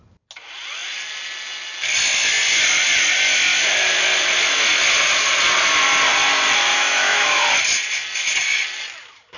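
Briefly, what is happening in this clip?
Cheap cordless angle grinder spinning up.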